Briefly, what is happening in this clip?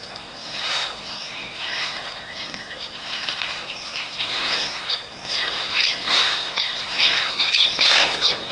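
A flock of marreca ducks calling with many short, high whistled notes.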